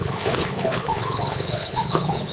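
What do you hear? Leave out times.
Tonkinese cat purring steadily and softly.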